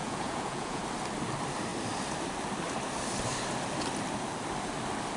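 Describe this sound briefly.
Small mountain creek rushing steadily over a rocky riffle.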